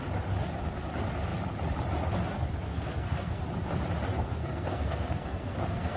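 Steady street traffic noise: a low engine rumble, with a high hiss that swells about once a second.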